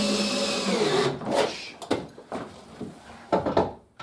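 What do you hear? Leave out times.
Drill driving a frame fixing screw, its motor whine sagging in pitch and slowing as the screw bites.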